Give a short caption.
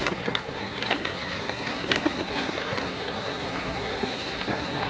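Rain falling: a steady hiss with scattered sharp ticks of drops, some coming in quick clusters.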